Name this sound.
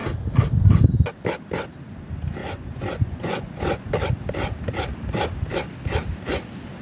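knife sharpening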